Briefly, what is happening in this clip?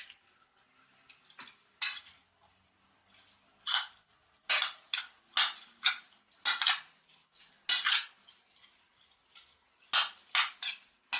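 A utensil stirring a chopped egg, cucumber and onion salad dressed with mayonnaise in an enamel bowl, clinking irregularly against the bowl's sides.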